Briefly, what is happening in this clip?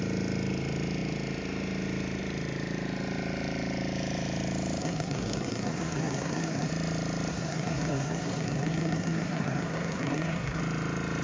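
Fishing boat's engine running steadily with a constant knocking drone.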